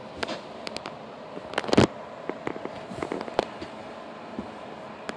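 Irregular clicks and knocks from a cat batting at a swinging belt on carpet, loudest in a cluster about one and a half seconds in and once more near the end.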